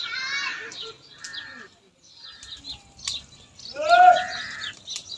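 Small birds chirping, with one louder, roughly one-second pitched call about three and a half seconds in and a few sharp clicks.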